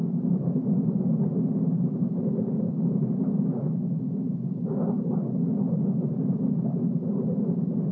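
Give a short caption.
Jet aircraft in flight, an A-4 Skyhawk: a steady, deep rumble of jet noise with no change in pitch.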